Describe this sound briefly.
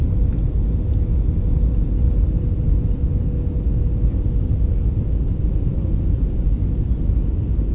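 Cabin noise inside an Airbus A320 on its landing approach: the steady low rumble of the engines and rushing air, with a faint steady hum running through it.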